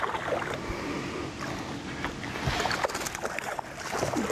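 A hooked bass thrashing and splashing at the water's surface beside a small boat, the splashes coming thick and fast in the second half.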